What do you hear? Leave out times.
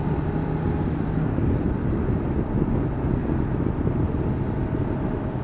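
Motorcycle engine pulling at low revs.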